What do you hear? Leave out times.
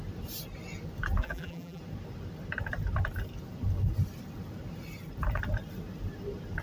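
Inside a moving car: a steady low rumble of engine and tyres.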